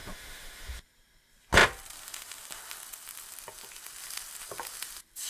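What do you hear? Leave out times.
Sandwich sizzling as it toasts in a hot nonstick pan.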